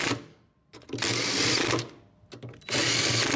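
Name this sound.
impact driver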